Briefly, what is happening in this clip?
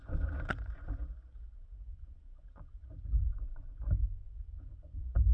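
Water slapping and sloshing against a plastic sit-on-top fishing kayak, with an uneven low rumble and scattered knocks and thumps as a lingcod is netted and handled aboard.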